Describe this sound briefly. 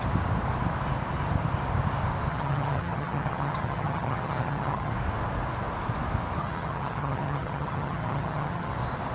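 Outdoor woodland ambience: faint, high insect chirps repeating steadily over a steady high drone, with a low rumble underneath and a few sharp ticks.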